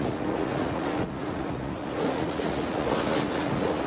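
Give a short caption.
Wind buffeting the microphone over harbour water sloshing, with a steady low hum from a ship's engines underneath.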